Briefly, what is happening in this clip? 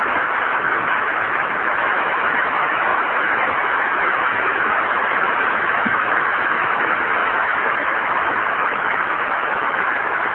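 Steady hiss of a low-fidelity lecture recording in a pause between words.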